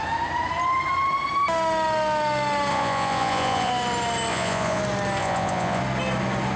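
Fire truck siren rising in pitch, then after an abrupt cut a long falling wail as the siren winds down over a few seconds, with the truck's engine running low and steady underneath.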